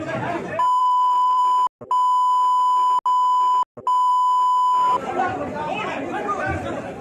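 A steady 1 kHz censor bleep, about four seconds long with three brief breaks, laid over men shouting at each other in a crowded room. The bleep masks the abuse being shouted in the quarrel.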